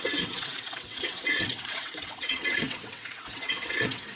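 Water pouring from a hand-pump spout into a plastic basket of tiny fish, splashing as a hand stirs and rinses them, in swells about once a second.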